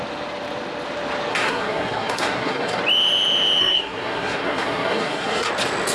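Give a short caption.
Regional passenger train approaching through a station, its wheels clattering and hissing on the track.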